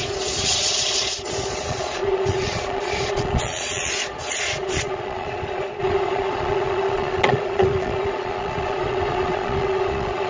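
Sandpaper rubbing on a turned wooden piece spinning on a homemade wood lathe, an even hiss that stops about halfway through. The lathe keeps running under it with a steady hum.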